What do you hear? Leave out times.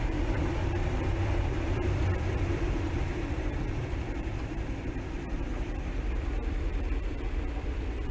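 Jeep Tornado 230 overhead-cam inline-six in a Kaiser Jeep military truck, running steadily under way with a deep, even rumble, heard from inside the cab. The engine has a new timing chain and gears and runs smoothly.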